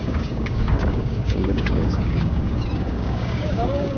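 Steady low hum of a sportfishing boat's engine, with wind on the microphone and a few sharp clicks in the first couple of seconds.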